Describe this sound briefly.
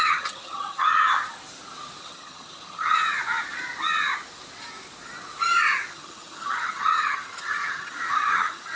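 Crows cawing again and again, in short runs of two to four calls.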